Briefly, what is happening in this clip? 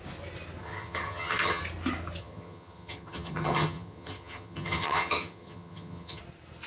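Metal spoon scraping on a plate while scooping cream, three soft scrapes.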